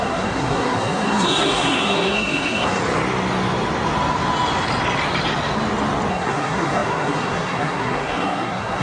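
Steady city street traffic: vehicle engines and road noise, with a short horn sounding about one and a half seconds in.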